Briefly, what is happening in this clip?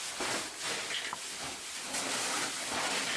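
A caver's suit and gear scraping and rustling against rock while squeezing through a tight gap beside a metal gate, with irregular sharp clinks and knocks as the gear bumps rock and bars.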